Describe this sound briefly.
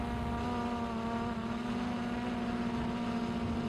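Multirotor drone's electric motors and propellers humming steadily, heard from the drone's own camera.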